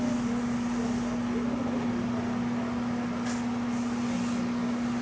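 A blackboard eraser rubbing chalk off a chalkboard in short strokes, over a steady low electrical hum.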